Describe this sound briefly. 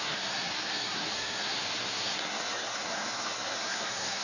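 The Potomac River's Great Falls: a steady rush of whitewater pouring over the rock cascades and rapids.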